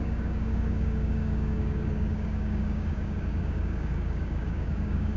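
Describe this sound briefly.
The supercharged four-cylinder engine of a 2004 Mercedes-Benz C230 Kompressor idles steadily at the exhaust during a cold start. Right after a rev.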